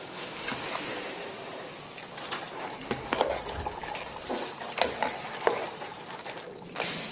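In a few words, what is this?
kitchen utensil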